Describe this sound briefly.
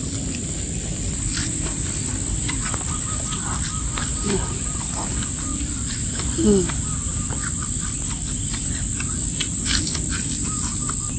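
Chewing of crisp fried grasshoppers, with scattered short crunches and clicks, over a steady high-pitched insect buzz.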